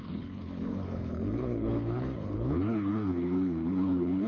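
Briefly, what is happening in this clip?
Motocross dirt bike engine being ridden hard, its pitch climbing and dropping again and again as the throttle opens and shuts and it changes gear. Heard close up, from a camera mounted on the bike.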